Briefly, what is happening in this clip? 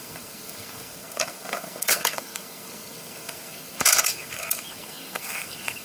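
Nerf Retaliator foam-dart blaster being primed and fired.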